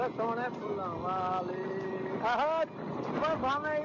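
Men singing loudly in drawn-out, high-pitched phrases, several notes held for about half a second, over the steady running noise of a moving vehicle.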